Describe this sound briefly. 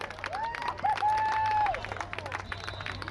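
Spectators cheering a big play at a football game: long drawn-out yells with hand clapping.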